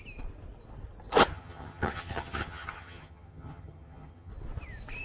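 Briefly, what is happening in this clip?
Footsteps walking along a dirt road, with birds chirping now and then.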